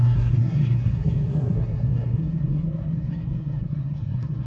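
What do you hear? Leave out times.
Chiltern Railways train of Mark 3 coaches rolling past at low speed, wheels on rails over a steady low diesel engine drone.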